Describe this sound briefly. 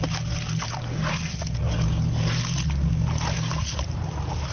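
Hands squeezing and crumbling wet, gritty sand blocks in a basin of water: the water sloshes and splashes, and the grit crackles and patters as it falls into it. A steady low hum runs underneath.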